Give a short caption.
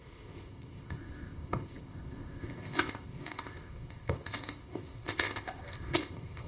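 Steel G-clamp being screwed down by hand: irregular metallic clicks and clinks from its sliding T-bar handle as it is turned, a few sharper ones standing out.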